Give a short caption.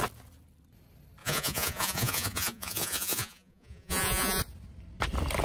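A car tyre rolling over and crushing small objects.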